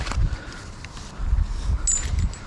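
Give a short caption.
Metal climbing hardware clinking and jingling as it is handled on the rope.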